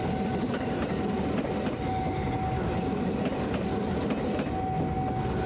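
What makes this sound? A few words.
commuter train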